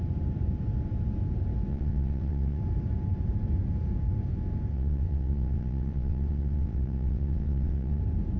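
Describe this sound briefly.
Boeing 787-9 cabin noise heard from a window seat on descent toward landing: a steady deep rumble of engines and airflow with a thin steady whine above it.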